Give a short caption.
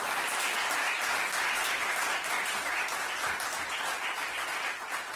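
Audience applause, many people clapping, gradually dying away.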